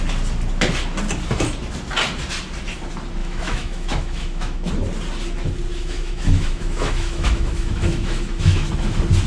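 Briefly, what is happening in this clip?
Footsteps, scuffs and knocks of several people carrying bags through a door and into an elevator.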